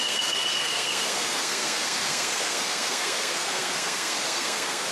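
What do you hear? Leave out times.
Steady outdoor background hiss.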